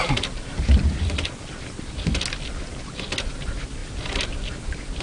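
Steady background noise of a small boat at sea, with scattered clicks and a dull knock from handling the fishing line and gear. A short, sharp falling squeak just after the start is the loudest sound.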